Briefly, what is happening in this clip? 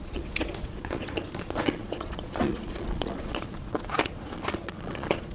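A woman chewing a mouthful of sushi roll close to the microphone: a steady run of small mouth clicks and smacks.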